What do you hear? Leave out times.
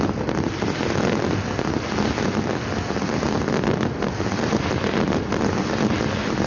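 Aerial fireworks display: a dense, irregular barrage of bangs and crackles from bursting shells.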